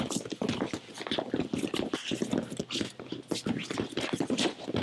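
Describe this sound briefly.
Bare feet stamping and shuffling on gym mats as two men grapple and scramble, a quick, irregular run of thuds and scuffs.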